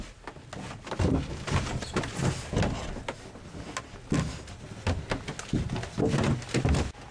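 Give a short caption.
Irregular knocks and thumps with rustling, from people moving about and handling things on a wooden structure.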